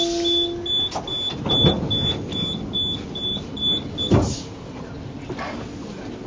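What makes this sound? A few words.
train door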